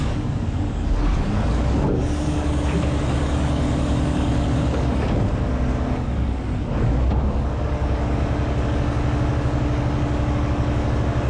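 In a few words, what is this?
garbage truck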